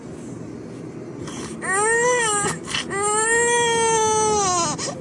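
Overtired infant crying: after a quieter start, a short wail about two seconds in, then a long, held wail that falls in pitch as it ends.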